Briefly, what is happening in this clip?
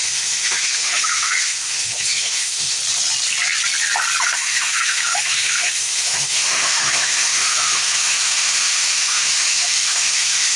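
Katla fish steaks sizzling steadily in hot mustard oil in a kadai.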